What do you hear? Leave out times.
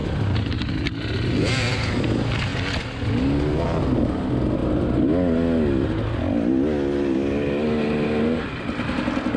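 Enduro dirt bike engine revving up and down over and over, with clattering and scraping knocks in between.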